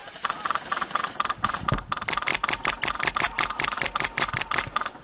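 Airsoft rifles firing rapid strings of shots, a quick mechanical clatter of about eight shots a second, faint at first and much louder from about two seconds in.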